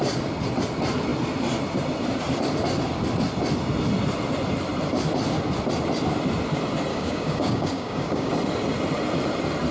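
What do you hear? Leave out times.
A long freight train of Koki container flat wagons rolls steadily past. There is a continuous rumble of wheels on rail, with frequent sharp clicks as the wheels cross the rail joints.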